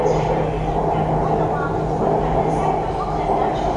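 Bangkok MRT metro train running, heard from inside the carriage: a steady rumble of wheels on the track with a constant low hum.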